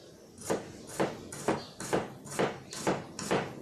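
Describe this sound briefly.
Chef's knife slicing a red onion on a plastic cutting board.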